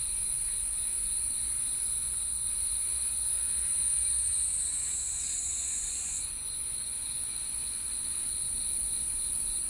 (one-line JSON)
{"title": "Xiaopingding, Tamsui Dist., New Taipei City - Insect sounds", "date": "2012-06-03 07:24:00", "description": "In the morning, Birds singing, Insect sounds, traffic sound, Binaural recordings, Sony PCM D50 + Soundman OKM II", "latitude": "25.16", "longitude": "121.48", "altitude": "251", "timezone": "Asia/Taipei"}